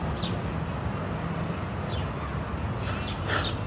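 A few short, high bird chirps, each falling in pitch, over a steady low outdoor background rumble, with a brief rustle about three seconds in.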